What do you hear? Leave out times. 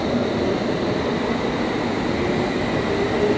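London Underground S Stock train accelerating away from the platform, its motors giving a whine that rises in pitch over the running rumble. The sound grows louder throughout.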